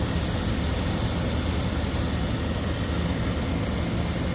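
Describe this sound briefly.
A 1993 GM 4.3-litre V6 engine running at idle.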